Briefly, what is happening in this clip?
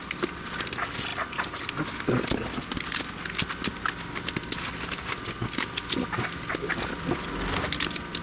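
Cylindrical battery cells in cardboard tubes, with their tin-coated copper braid straps, clicking and clattering as a battery pack is pulled apart by hand and the pieces are set down on a workbench.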